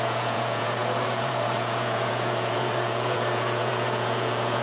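1200-watt LG microwave oven running mid-cook: a steady electrical hum over an even whir of fan noise.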